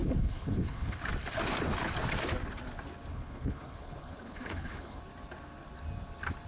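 Water splashing briefly at the side of a boat, about one and a half seconds in, over low wind rumble on the microphone, followed by a few light knocks.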